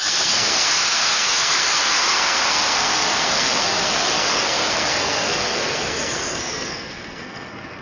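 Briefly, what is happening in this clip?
Madcow 4-inch Super Batray high-power rocket lifting off, heard from the camera on board.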